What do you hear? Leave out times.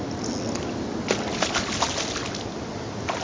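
A zander being played and landed on a spinning rod.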